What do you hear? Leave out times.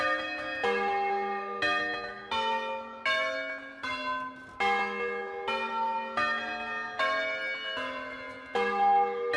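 A set of tuned bronze church bells cast by Francesco De Poli in 1994, swung by hand and rung in the Bolognese doppio style: a continuous stream of overlapping clapper strokes on several different pitches, each note ringing on under the next.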